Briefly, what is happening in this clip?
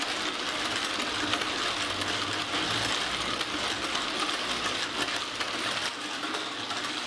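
Kinetic rolling-ball sculpture running.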